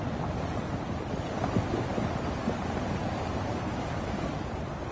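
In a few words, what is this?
floodwater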